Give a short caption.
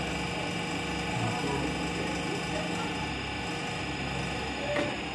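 Turbocharger balancing machine spinning a turbo's rotating assembly at 1500 rpm during a balance-check run, a steady whine of several tones.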